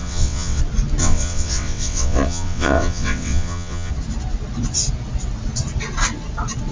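Pen writing on paper: faint scratching in short, irregular strokes as words are written out, with one louder stroke about two and a half seconds in.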